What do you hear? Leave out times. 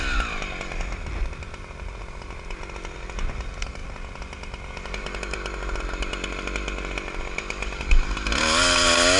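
Two-stroke chainsaw cutting into the trunk of a dead red oak, its engine pitch rising and sagging as the chain loads in the wood.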